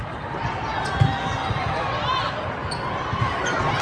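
Indoor volleyball being played in a large hall: ball contacts and a sneaker squeak over a steady chatter of players' and spectators' voices, with a low thump about a second in.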